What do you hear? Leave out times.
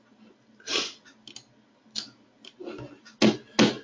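Computer mouse clicks, faint and scattered.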